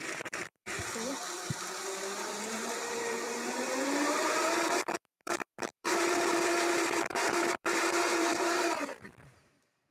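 Vitamix blender crushing ice into a milkshake. The motor's whine rises in pitch as the speed is turned up, then holds steady at high speed. The sound cuts out briefly a few times, and the motor switches off and winds down near the end.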